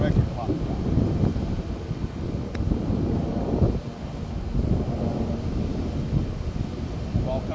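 Wind buffeting the microphone, with one sharp click about two and a half seconds in as a golf club strikes the ball on a short, high flop shot from the grass.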